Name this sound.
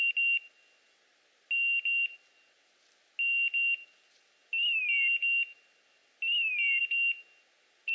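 beeper collar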